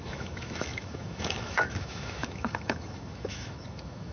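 A few faint clicks and taps of fishing tackle being handled, the sharpest just under two seconds in, with smaller ones close together a second later, over a low steady background.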